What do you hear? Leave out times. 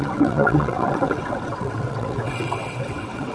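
Underwater bubbling from a scuba diver's exhaled breath.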